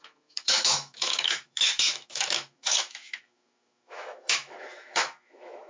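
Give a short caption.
Small magnetic balls clicking and clattering as sheets of them are snapped onto one another and stacked, in sharp irregular clicks and quick rattling clusters.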